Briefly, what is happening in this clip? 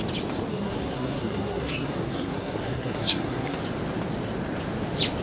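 Outdoor ambience.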